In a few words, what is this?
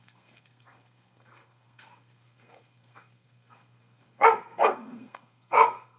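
dog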